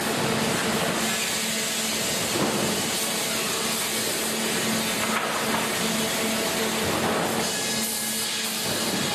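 Sawmill resaw machinery running: a loud, steady mechanical din with a constant hum over a dense hiss.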